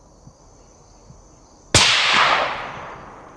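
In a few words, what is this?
rifle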